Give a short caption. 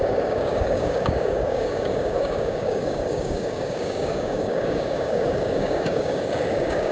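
Canister gas stove burner running steadily under a pot of coffee coming to the boil.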